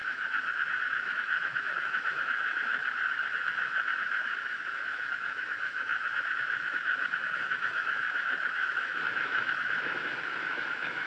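A steady chorus of night creatures, an even, fast-pulsing trill that carries on without a break.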